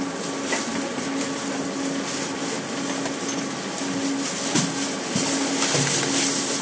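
Uijeongbu Light Rail car standing at a station: a steady hiss of onboard equipment with a low hum that cuts in and out every second or so, and a few faint clicks.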